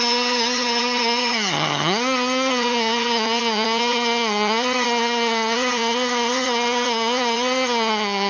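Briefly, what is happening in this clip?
Chainsaw running at high revs while cutting into a large tree trunk. The engine pitch sags and recovers again and again as the chain bites into the wood.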